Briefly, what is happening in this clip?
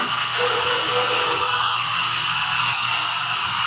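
A dense, muddled wash of many video soundtracks playing over one another: a steady hiss with faint broken tones and scraps of voices, none standing out.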